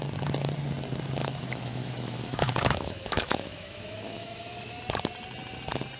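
Electric inline skates with four hub motors, running under power: a low steady hum at first, then a whine that rises slowly in pitch as they gather speed, with a few sharp clicks in between.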